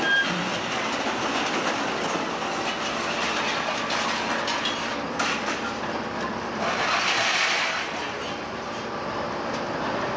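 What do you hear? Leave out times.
Hydraulic scrap metal baler and excavator running.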